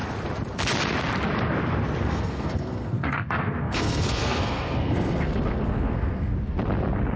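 Artillery fire: heavy guns going off with sharp blasts about a second in and again around three to four seconds in, over a continuous rumble of gunfire.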